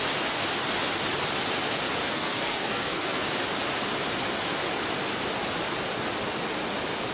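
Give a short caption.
Water pouring over a wide, low waterfall spilling across a rock ledge.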